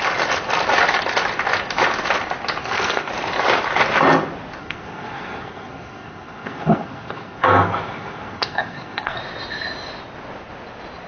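Plastic parts bags crinkling as new fork bushes are unwrapped. Then two sharp metal clinks about three seconds apart, followed by a few lighter taps.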